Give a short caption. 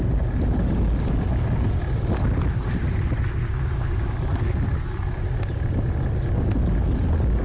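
Wind buffeting the microphone of a camera riding on a moving recumbent trike: a loud, steady low rumble, with a few light clicks and rattles.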